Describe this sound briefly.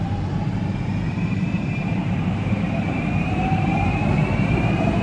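A metro train with permanent-magnet synchronous (PMSM) traction motors pulling out of the station.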